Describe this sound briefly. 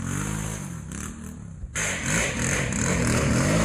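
Quad bike (ATV) engines revving hard as they climb a rough, muddy trail, the engine pitch rising and falling with the throttle.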